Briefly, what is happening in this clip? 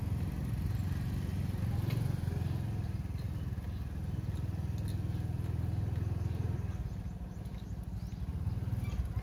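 Steady low rumble of a moving motorbike: the engine running steadily, mixed with wind buffeting the microphone.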